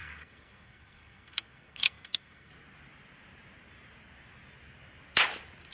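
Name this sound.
rifle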